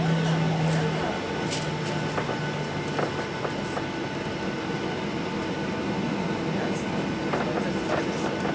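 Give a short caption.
Cabin noise of a Boeing 737-800 taxiing, its CFM56 engines at idle under a steady hum, with light rattles and clicks.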